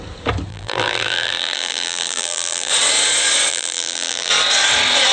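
DeWalt 12-inch sliding compound miter saw with its original blade starting up suddenly about half a second in and crosscutting a dry 2x10, a loud, dense sawing noise that goes on through the cut.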